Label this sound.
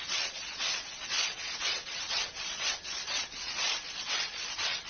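scrub brush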